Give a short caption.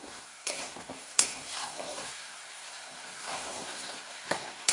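Metal spatula scraping and knocking against a wok in irregular strokes as chicken pieces are stirred through freshly added masala, over a steady sizzle of frying.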